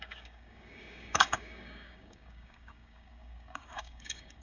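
Light clicks and taps of small diecast toy cars being handled on a plastic display baseplate, with a sharp double click about one and a half seconds in and a quick run of clicks near the end.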